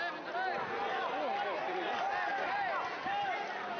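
A crowd of spectators shouting and calling out together, many voices overlapping, as a bull race gets under way.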